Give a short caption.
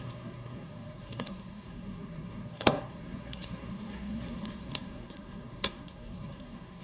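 Scattered small clicks and ticks of metal tweezers and a precision screwdriver working tiny screws out of a smartphone's midframe and setting them down on a tabletop.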